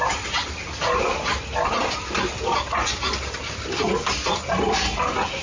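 Sows in farrowing crates grunting: many short, irregular grunts overlapping, over a steady low hum.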